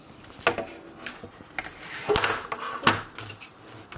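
Hollow pink plastic art desk being handled and moved on a tabletop: a few sharp plastic knocks and clacks with some rustling between them.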